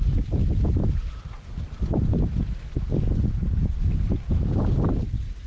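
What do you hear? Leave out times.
Wind buffeting the microphone.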